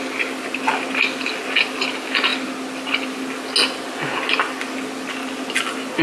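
Close-mic chewing of a mouthful of grilled T-bone steak: small wet mouth clicks and smacks scattered throughout, with a louder stretch of about a second a little after six seconds in.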